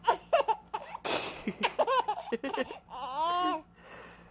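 Four-month-old baby laughing in a run of short breathy bursts, then a drawn-out squeal about three seconds in.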